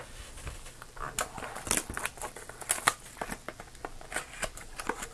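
A 2021 Topps Museum Collection foil card pack being opened by hand: irregular crinkling and tearing of the foil wrapper, then rustles and small clicks as the cardboard pack sleeve and cards are handled.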